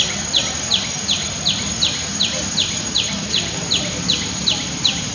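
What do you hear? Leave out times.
Outdoor ambience.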